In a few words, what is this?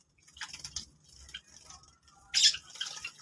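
Java sparrow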